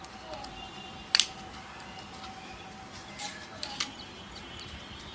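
Plastic quartz clock movement being handled and its case opened: a sharp plastic click about one and a half seconds in and a softer one about four seconds in, over steady background noise.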